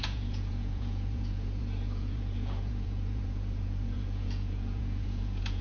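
A handful of scattered sharp clicks from a computer keyboard and mouse, the loudest just after the start, over a steady low hum.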